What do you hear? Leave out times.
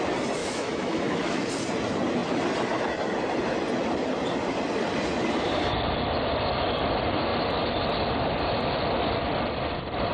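Freight train of loaded flatcars rolling past, a steady heavy rumble with wheels clattering over the rail joints and some wheel squeal.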